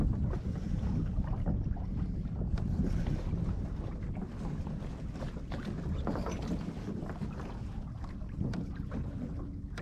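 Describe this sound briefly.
Wind buffeting the microphone and water slapping against a small sailing dinghy's hull, with scattered knocks and splashes as the boat sails.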